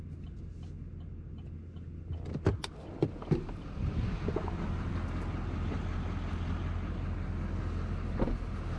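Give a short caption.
A pickup truck's engine idling steadily, with a few sharp clunks and clicks.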